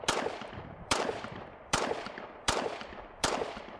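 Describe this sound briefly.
Steyr M9-A2 9mm pistol firing.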